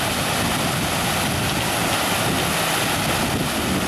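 Fast snowmelt mountain stream rushing over rocks, a loud steady wash of water.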